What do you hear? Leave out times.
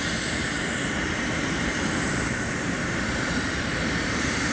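Cessna Citation Bravo's twin Pratt & Whitney Canada PW530A turbofans idling steadily, a high whine over a broad rush, while the jet holds before takeoff.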